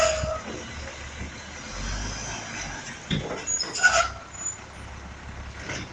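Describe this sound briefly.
Heil DuraPack Rapid Rail side-loading garbage truck moving off after backing up.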